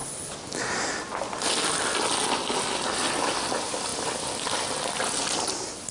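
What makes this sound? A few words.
pouring water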